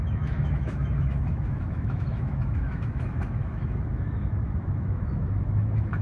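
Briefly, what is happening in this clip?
Outdoor lakeside ambience: indistinct voices over a steady low rumble.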